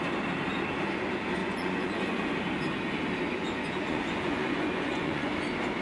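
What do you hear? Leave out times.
Freight train of bogie sliding-wall covered wagons rolling steadily past: a continuous rumble and rattle of wagon wheels on the rails, unbroken and even in level.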